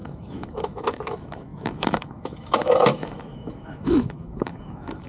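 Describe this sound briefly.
Irregular clicks and knocks of handling.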